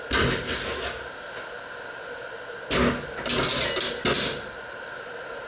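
A single sharp knock about half a second in, then a quick run of four or five sharp knocks and clatters from hard objects in the kitchen, around three to four and a half seconds in.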